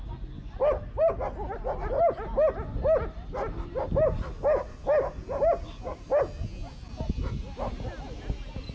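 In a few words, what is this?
dog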